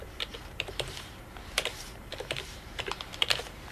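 Typing on a computer keyboard: an irregular run of key clicks with short pauses between them.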